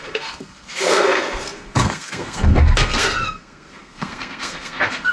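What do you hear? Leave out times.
Irregular knocks, scrapes and thumps from someone handling things and moving about, with a few short squeaks.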